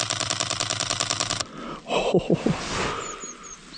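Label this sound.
camera shutter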